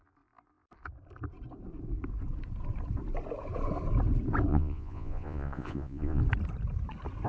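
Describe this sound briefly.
Underwater sounds of a spearfishing dive.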